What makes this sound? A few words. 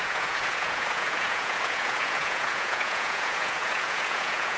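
applause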